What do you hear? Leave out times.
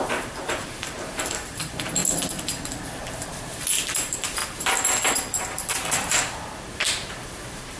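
Fursuit paws with hard yellow claws handling a spotted toy cat on a wooden table.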